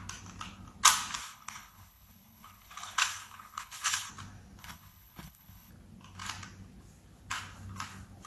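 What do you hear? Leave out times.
Plastic 3x3 Rubik's cube being turned by hand: irregular runs of quick clicking and clacking as the layers rotate, with short pauses between runs.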